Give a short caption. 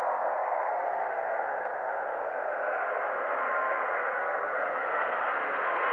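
Boeing 777 jet engines on final approach.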